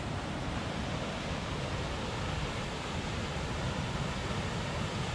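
Water of the River Aire rushing over a weir in a steady, unbroken noise; the river is running high and forceful after rain.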